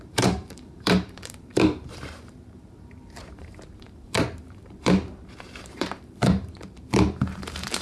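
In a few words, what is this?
slime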